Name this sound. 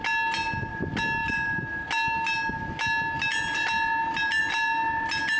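crossing bell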